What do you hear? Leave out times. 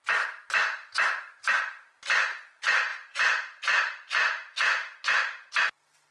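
Kitchen knife slicing chillies on a wooden cutting board.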